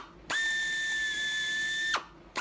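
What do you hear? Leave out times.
Pneumatic air drill whining in four short runs, drilling holes through aluminium stiffeners and skin. Its steady high pitch dips as each run stops, and a rougher cutting sound comes in during the last run.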